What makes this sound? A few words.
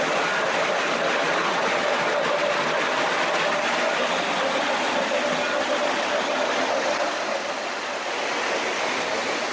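model train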